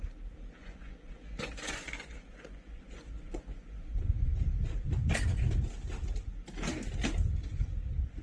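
Crunching scuffs of footsteps on a gravel driveway, a few sharp ones standing out. From about three and a half seconds in, low gusty rumbling of wind buffeting the porch camera's microphone.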